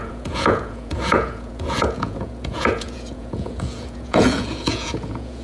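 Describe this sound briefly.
Chef's knife chopping a vegetable on a wooden cutting board: a dozen or so sharp knocks of the blade striking the board.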